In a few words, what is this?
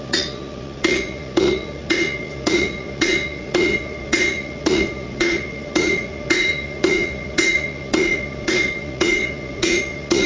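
hammer on anvil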